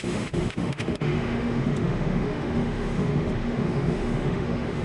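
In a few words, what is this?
machinery hum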